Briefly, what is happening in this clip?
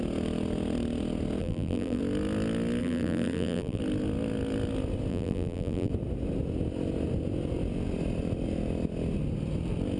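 Yamaha dirt bike engine revving up and down as it is ridden through soft sand.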